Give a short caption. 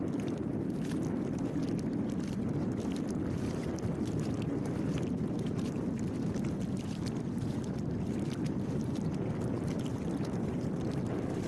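Steady rushing wind noise on the microphone over open river water, with faint scattered splashing ticks.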